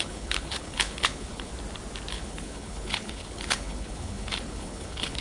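Plastic layers of a 4x4 Rubik's cube clicking as they are turned by hand: faint, irregular clicks, several in quick runs.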